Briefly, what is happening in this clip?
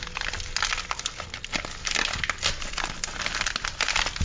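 Plastic packaging crinkling and tearing as it is pulled open by hand.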